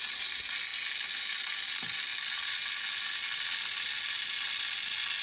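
Liberty Pumps Sump Jet SJ10 water-powered backup sump pump running, a steady hiss of pressurised mains water rushing through it as it pumps down the sump pit. The float has switched it on, and it is keeping up with the inflow.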